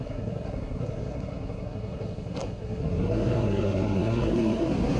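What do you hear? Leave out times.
Suzuki V-Strom's V-twin engine running steadily at idle.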